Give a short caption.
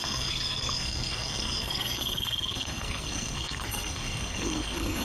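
Night insects chirping in a chorus.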